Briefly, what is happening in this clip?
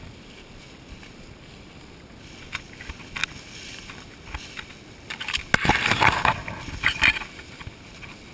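Tall grass rustling and brushing against the camera in two bursts, with scattered handling knocks and clicks between them.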